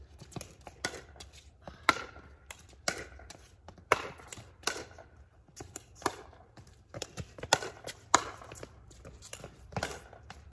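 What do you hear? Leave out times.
Pickleball rally: sharp pops of paddles striking a plastic pickleball and of the ball bouncing on the hard court. A few scattered taps come first.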